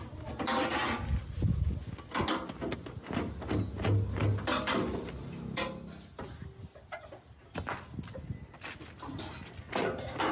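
Irregular knocks and rustling: a cloth being wiped and flapped over a tractor's bonnet.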